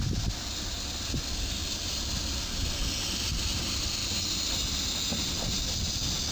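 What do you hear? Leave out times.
BR Britannia-class Pacific steam locomotive 70013 Oliver Cromwell approaching and passing with its train.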